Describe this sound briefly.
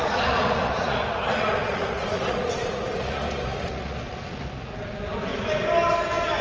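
Voices talking and calling out in an echoing sports hall, over the footfalls of a group of players jogging on the hall floor.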